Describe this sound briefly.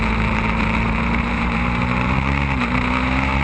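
Ducati Panigale motorcycle engine running at track speed, heard through a camera mounted on the bike. The engine note holds fairly steady.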